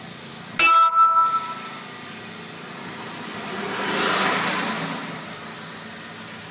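Steady road and engine noise inside a car driving slowly. About half a second in there is a sharp, loud knock that rings briefly, and a little past the middle a rush of noise swells and fades over about two seconds.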